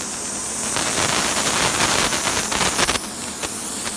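Small hydrogen–oxygen torch flame burning at a brass tip with a steady hiss, with irregular crackling through the middle.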